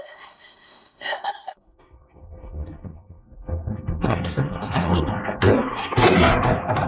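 A cat leaping onto a flat-screen TV and knocking it over: a loud run of thumps, knocks and clattering that builds from about halfway in. It sounds thin and cut off at the top, as picked up by a security camera's microphone.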